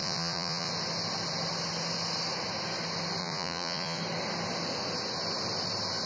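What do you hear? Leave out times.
Airbus A340 jet engines at taxi idle as the airliner rolls across the apron: a steady high-pitched whine and hiss over a steady low hum.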